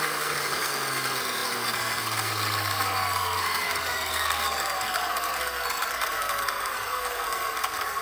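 DeWalt DCN692 cordless framing nailer's brushless flywheel motor coasting down after spinning up. Its whine falls slowly and steadily in pitch for several seconds. There is a slight crackle as it stops, and the motor bearing turns out to be worn.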